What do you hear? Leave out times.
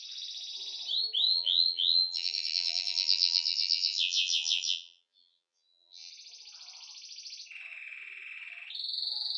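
Belgian canary singing.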